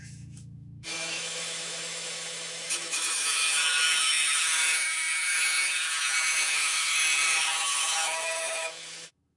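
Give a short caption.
Sandpaper rubbed by hand over a steel knife blade, faint.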